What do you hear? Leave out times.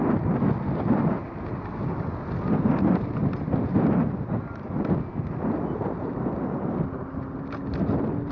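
Wind buffeting the microphone of a rider on a moving electric scooter: a loud, gusting rumble that swells and dips throughout.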